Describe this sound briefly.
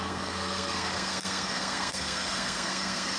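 Power drill running steadily with a droning hum.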